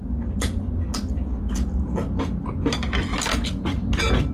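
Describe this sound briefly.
Eating sounds: chewing, with many short clicks of stainless-steel chopsticks and a metal spoon tapping bowls and dishes.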